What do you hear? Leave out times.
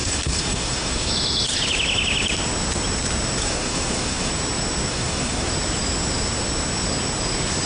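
Trail camera audio.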